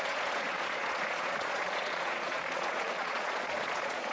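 Theatre audience applauding, many hands clapping at a steady level throughout.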